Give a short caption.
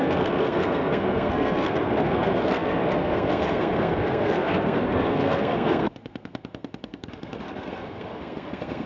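Live-fire military weapons.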